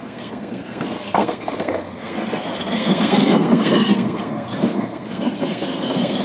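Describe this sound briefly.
Radio-controlled monster trucks racing on a dirt track: motors and gears whining, with tyres churning the dirt.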